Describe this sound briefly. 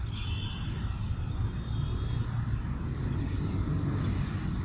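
Outdoor ambience.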